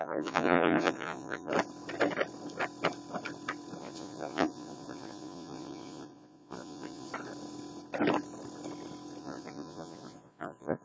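Motorcycle engine running at a steady cruising pace under heavy wind buffeting on the microphone. The steady engine note drops away about nine and a half seconds in.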